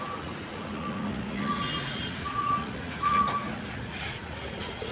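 A vehicle's reversing alarm beeping at an even pace, about five beeps in three and a half seconds with the last the loudest, over the low running of large vehicle engines.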